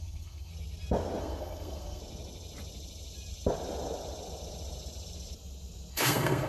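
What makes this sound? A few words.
gunshot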